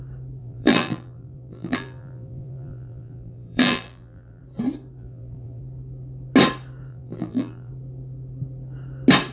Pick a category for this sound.
Sound effects > Objects / House appliances